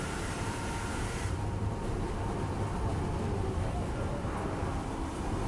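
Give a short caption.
BMW M240i race car's turbocharged straight-six running hard at high revs, heard from inside the cabin, its pitch rising and falling.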